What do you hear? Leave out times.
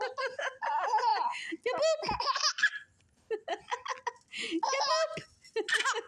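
A baby laughing in repeated bursts of giggles and belly laughs.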